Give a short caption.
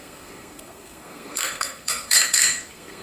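Glassware clinking as hot sauce is tipped from a small glass bowl into a glass mixing bowl.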